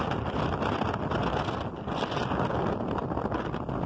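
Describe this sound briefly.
Wind and road noise rushing past an open car window at highway speed, mixed with the steady running of vintage intercity coaches' diesel engines close alongside.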